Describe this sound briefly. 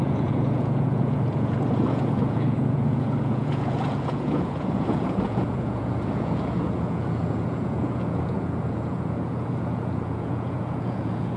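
Steady low drone of a research vessel's diesel engines carried across the water as the ship passes, over an even rush of noise.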